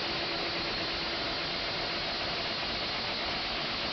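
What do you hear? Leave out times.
Vintage snowmobile's fan-cooled twin-cylinder engine running steadily, loud and close.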